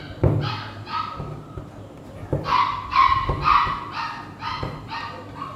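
A dog barking in quick runs, about two barks a second, with the longest run starting about two and a half seconds in. A few sharp taps fall between the barks.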